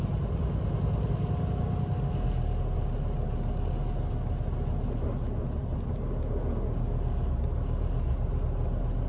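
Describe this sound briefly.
Scania Citywide LFA articulated city bus heard from inside the passenger cabin while driving: a steady engine drone and road noise with a thin whine.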